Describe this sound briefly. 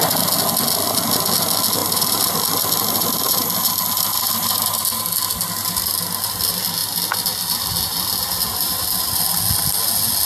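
Steady rushing noise with a few sharp clicks and knocks as the metal gas valves and rotisserie parts of an LPG roast-chicken griller are handled.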